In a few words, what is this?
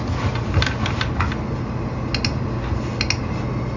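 computer keys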